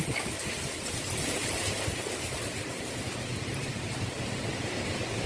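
Wind rustling the leaves of trees, a steady soft rush of noise.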